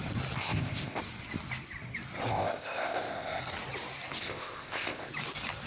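Footsteps on dry, gritty ground with rustling handling noise, and one sharp click about a second in.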